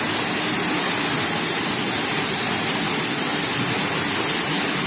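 Waterfall in full spate, swollen by thunderstorm rain, its water falling in a steady, loud rush.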